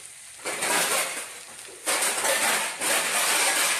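Spatula scraping and stirring noodles around a hot steel frying pan, in two spells of scraping: the first about a second long, the second starting about two seconds in and going on longer.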